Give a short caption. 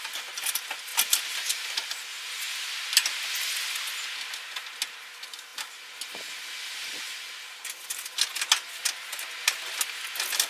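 Metal hand tools and truck rear-end parts clinking and clattering irregularly during repair work, over a steady hiss.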